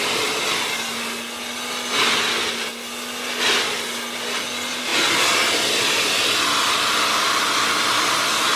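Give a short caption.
Vintage 1976 Hoover Dustette 2614B hand-held vacuum cleaner switched on and run over carpet: a steady motor hum under a rush of air that swells and dips repeatedly as the nozzle is worked.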